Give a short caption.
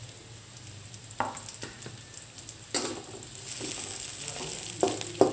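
Sliced shallots, spring onion and chilies sizzling in hot oil in a wok.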